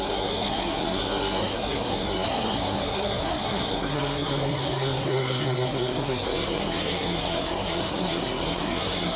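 Suzuki Satria FU 150's single-cylinder four-stroke engine with its stock exhaust, running steadily while riding at speed, under an even rush of wind and road noise. A clearer steady engine note stands out for a couple of seconds midway.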